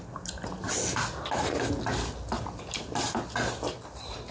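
Close-up eating sounds: chewing and lip smacks as rice and omelette are eaten by hand, with irregular soft clicks of fingers mixing food in a steel plate.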